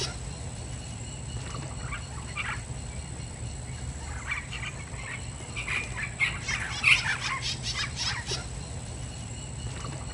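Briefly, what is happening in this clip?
Parrots calling: short squawks and chirps at irregular intervals.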